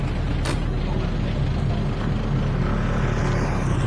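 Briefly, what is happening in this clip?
Steady rumble of wind and road noise on the microphone while riding a bicycle.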